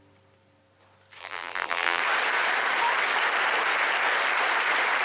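The orchestra's final chord dies away in the hall's reverberation. About one and a half seconds in, the audience breaks into applause that builds within half a second and then holds steady.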